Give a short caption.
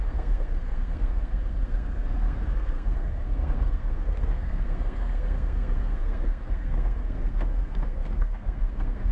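Chevy Silverado 4x4 pickup driving over a rough, rocky dirt road, heard from inside the cab: a steady low rumble of engine and tyres, with a few sharp knocks and rattles.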